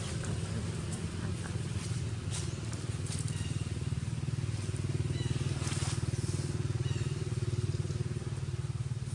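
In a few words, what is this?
engine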